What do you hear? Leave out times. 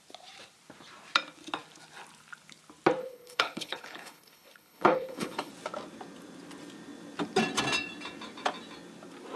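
Wooden spoon mixing chopped fruit and vegetables in a glass bowl: a run of sharp knocks and clinks against the glass, with stirring noise in between.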